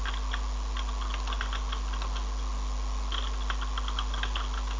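Typing on a computer keyboard: quick, irregular key clicks with a pause of about a second midway, over a steady low electrical hum.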